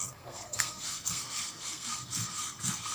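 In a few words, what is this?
scissors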